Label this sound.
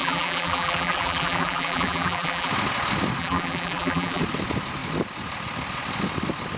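truck engine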